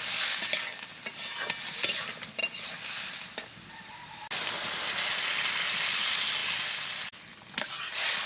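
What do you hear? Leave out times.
Chopped bottle gourd sizzling in hot oil in a metal wok.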